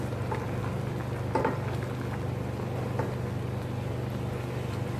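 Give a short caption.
Steady low hum from the kitchen appliances.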